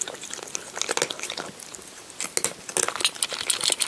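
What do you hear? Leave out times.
A person chewing raw cucumber: irregular sharp crunches with quieter chewing between them.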